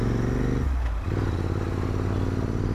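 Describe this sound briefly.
Royal Enfield Interceptor 650's parallel-twin engine running as the motorcycle rides along.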